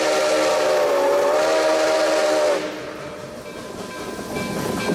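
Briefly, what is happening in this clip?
Nickel Plate Road Berkshire steam locomotive NKP 765 approaching under steam, its exhaust growing steadily louder.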